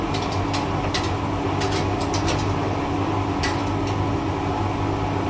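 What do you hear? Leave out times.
Hotpoint front-loading washing machine spinning its drum at a steady speed: an even motor and drum hum, with a few sharp clicks scattered through it.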